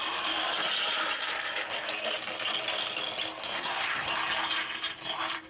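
Nine Cars Micro Drifters die-cast cars rolling on their ball bearings down a plastic track: a dense, steady rattling clatter of many small cars that thins out near the end as they pile into each other in a traffic jam.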